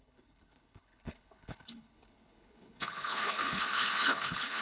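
Mitsubishi 4B10 1.8-litre four-cylinder engine being cranked for a compression test on its fourth cylinder. The cranking starts suddenly about three seconds in, a steady whirr with low thumps about once or twice a second. A few faint clicks come before it.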